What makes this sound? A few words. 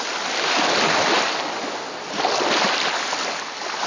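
rushing noise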